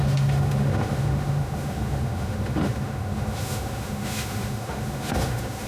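Cotton handloom sarees being handled, one folded away and the next shaken open and spread out: cloth rustling, with three short knocks, the sharpest just past five seconds in.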